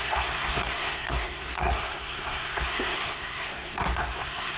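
Yaki udon (udon noodles with squid, shrimp and vegetables) sizzling steadily in a frying pan as it is stir-fried with wooden chopsticks, the sauce and moisture being cooked off. About five sharp clicks of the chopsticks against the pan, two of them close together near the end.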